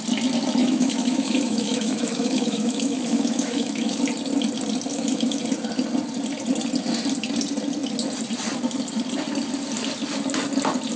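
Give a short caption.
Bathroom sink tap turned on, with water running steadily into the basin.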